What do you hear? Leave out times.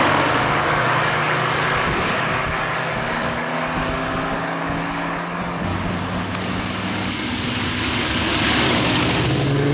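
Several sports-car engines, mostly Ferraris, revving and accelerating past one after another, the pitch climbing and dropping repeatedly through gear changes.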